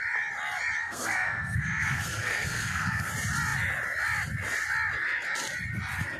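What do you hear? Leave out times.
Many birds calling at once in a continuous chorus.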